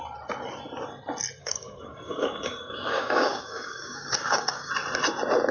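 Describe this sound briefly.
Ice cubes coated in matcha powder being bitten and chewed.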